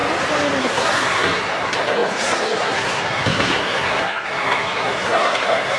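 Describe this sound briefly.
Ice hockey game sounds: spectators chattering and calling out, with sticks, puck and skates clattering on the ice and boards.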